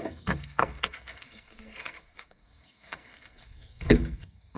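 Wooden knocks and thumps as a long wooden cart shaft is handled: several sharp knocks in the first second, and a heavier, louder thump about four seconds in.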